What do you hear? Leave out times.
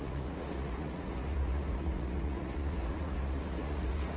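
Jeep driving slowly along a rough, wet dirt track: a steady low rumble of engine and tyres.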